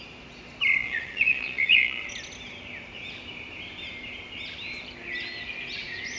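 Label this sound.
bird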